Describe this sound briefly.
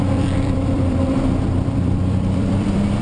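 Audi B5 S4's twin-turbo V6 heard from inside the cabin under hard driving, its pitch climbing again and again as it accelerates and falling away at each lift or gear change.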